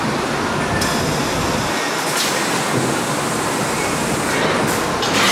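Milking parlour machinery running with a steady loud noise, broken by short hisses of air about two and a half seconds in and just before five seconds, and a longer, louder hiss near the end.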